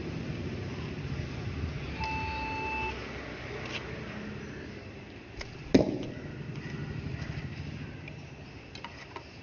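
A single shot from a simple wooden bow: the bowstring is released with a sharp snap and a brief ringing twang about six seconds in, the loudest sound here. A brief steady tone sounds about two seconds in, over a low background rumble.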